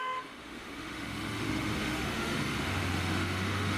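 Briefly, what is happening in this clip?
Eicher transit concrete mixer truck's diesel engine running as it works round a hairpin bend, with traffic noise.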